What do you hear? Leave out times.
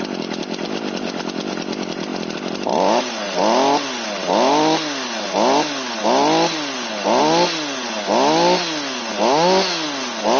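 Makita DCS4301 two-stroke chainsaw idling steadily while warming up after a cold start.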